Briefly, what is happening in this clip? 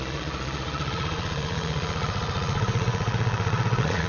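Kawasaki Z650RS's 649 cc parallel-twin engine idling in neutral.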